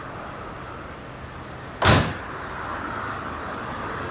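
Train standing at a station platform with a steady hum; about two seconds in, a single short, loud thud as the train's doors shut.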